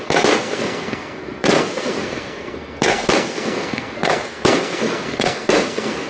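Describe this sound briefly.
Thunder King 25-shot fireworks cake firing shot after shot.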